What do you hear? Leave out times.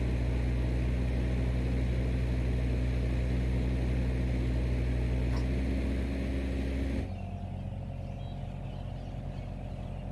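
Diesel engine of a Kubota excavator running steadily while its hydraulics turn an auger boring into soil.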